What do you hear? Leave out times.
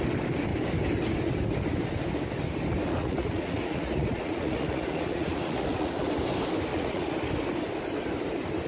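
Wind rumbling on the microphone over the steady wash of surf breaking on the shore.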